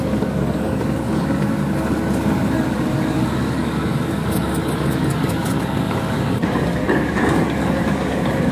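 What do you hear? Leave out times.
Steady diesel engine noise of heavy earthmoving machinery running, a continuous drone with a low rumble.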